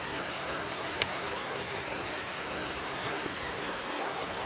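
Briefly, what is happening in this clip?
Shallow river running fast over rocks: a steady rushing of water.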